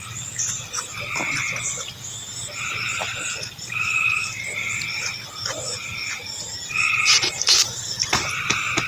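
Frogs calling at dusk: short trilled calls, each about half a second long, following one another about once a second, with a faint high insect-like ticking above them. Two sharp clicks sound near the end.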